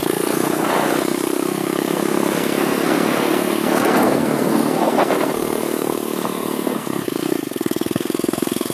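SSR 125cc pit bike's single-cylinder four-stroke engine running under way, heard through an earphone microphone. About seven seconds in the revs drop and the engine settles into a lower, evenly pulsing note.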